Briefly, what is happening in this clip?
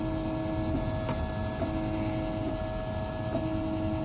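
Ultimaker 3D printer running a print.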